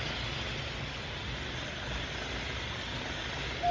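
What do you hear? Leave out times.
Steady outdoor forest background noise with a low rumble.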